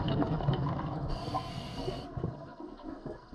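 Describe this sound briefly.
Scuba diver breathing through a regulator underwater. Each breath has a short high hiss and a long bubbling rush of exhaled bubbles, about four breaths in all.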